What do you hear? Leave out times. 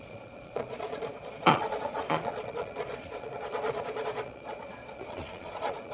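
Irregular scratching and rubbing on cardboard as a kitten moves about inside a cardboard box.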